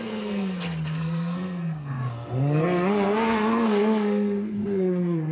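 Small hatchback rally car's engine dropping in pitch as the car brakes down for a tight hairpin. From about two and a half seconds in it revs hard with a wavering pitch through the turn, its loudest part, then settles and picks up again as the car accelerates out.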